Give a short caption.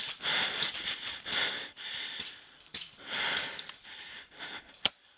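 Airsoft rifle firing single shots.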